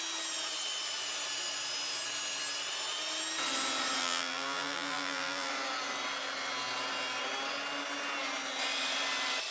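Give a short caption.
Ryobi table saw running and ripping boards, its motor whine sagging and recovering again and again as the blade takes the load. The tone shifts abruptly a few times.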